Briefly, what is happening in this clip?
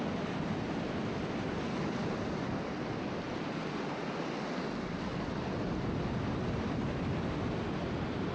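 Surf washing over a shallow reef flat: a steady rush of breaking, foaming water, with wind buffeting the microphone.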